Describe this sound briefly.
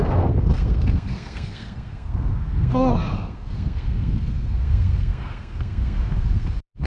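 Strong wind buffeting the microphone over surf washing and splashing around the shoreline rocks, loud throughout.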